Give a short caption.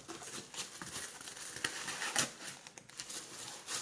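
Plastic packaging crinkling and rustling as a plastic mailer bag is handled, irregular and continuous with a few sharp crackles.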